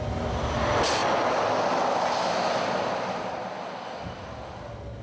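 Scania long-haul truck on the move, heard from inside the cab: a low engine hum under road and tyre noise. A broad rushing noise swells about half a second in and fades away over the next few seconds.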